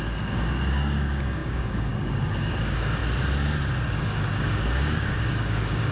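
Mini jet boat engines running steadily under way, their pitch drifting up and down a little, with a thin steady high whine above.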